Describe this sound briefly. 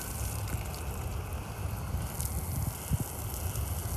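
Garden hose spray nozzle hissing as it sprays water over a wire cage floor.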